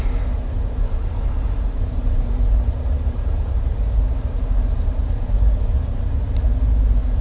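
Low, uneven rumble of outdoor background noise with a faint, steady high-pitched tone above it.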